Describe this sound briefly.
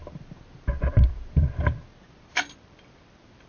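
Handling and assembly noises from a vintage pressed-steel Tonka cement mixer toy: rubbing, light knocks and sharp clicks as a steel axle with plastic gears and a rubber wheel is worked into the chassis.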